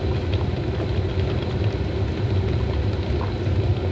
time to boil eggs or to cook pasta
cooking, kitchen, stove